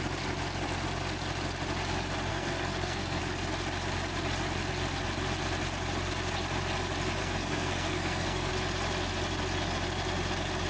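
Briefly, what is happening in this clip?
Farm tractor engine running steadily under load, driving a PTO-powered root digger whose shaker conveyor is lifting ginseng roots out of the soil.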